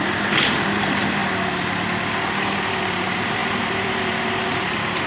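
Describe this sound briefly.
Case 580 Super L backhoe loader's diesel engine running steadily as the bucket works.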